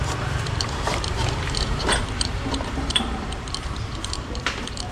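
Porcelain teacups being set back into a cardboard gift box: scattered light clinks and taps of china and cardboard handling, the strongest about two seconds in, over a steady low rumble.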